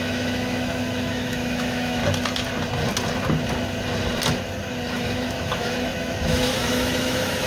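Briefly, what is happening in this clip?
John Deere 1170G forestry harvester's diesel engine running steadily as it works.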